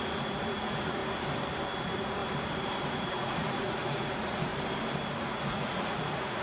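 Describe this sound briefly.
Two-colour dog chew extrusion production line running.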